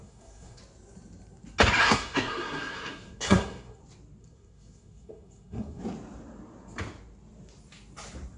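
Kitchen base-unit drawer with built-in waste bins sliding open on its runners, a rushing slide about one and a half seconds in that ends in a sharp knock as it reaches its stop. Quieter slides and knocks follow.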